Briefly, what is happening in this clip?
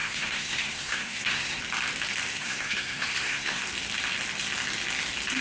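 Light rain falling on wet concrete: a steady crackling hiss with many small scattered ticks.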